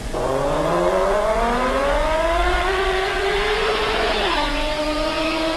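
One long, drawn-out human scream, dubbed over footage of a marmot standing on its hind legs. Its pitch climbs slowly, then drops a step a little past halfway and holds.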